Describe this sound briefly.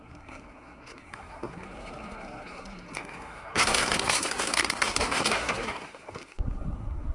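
A sudden vehicle collision recorded by a dashcam.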